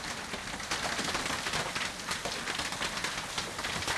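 Heavy hailstorm: hailstones pelting down in a loud, dense, continuous clatter of rapid impacts, striking the concrete pool deck and splashing into the pool water.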